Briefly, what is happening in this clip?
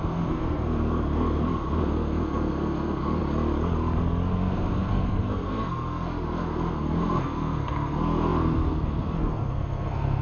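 Dirt bike engine running hard on a trail ride, its pitch rising and falling with the throttle and gear changes.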